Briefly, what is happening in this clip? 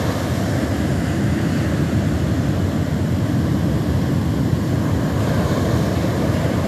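Pacific Ocean surf breaking on a sandy beach.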